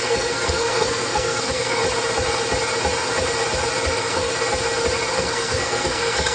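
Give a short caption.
Electric stand mixer running steadily at speed, its flat beater turning through dry flour in a stainless steel bowl: a constant motor hum with a regular low throb.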